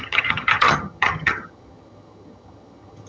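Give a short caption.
Typing on a computer keyboard.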